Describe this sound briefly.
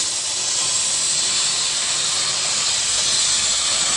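CNC plasma cutter torch cutting metal plate.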